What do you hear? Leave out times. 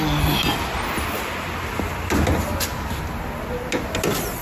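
2007 Hyundai Sonata engine idling steadily, running again on its newly fitted fuel pump assembly. A few sharp knocks and clunks come over it.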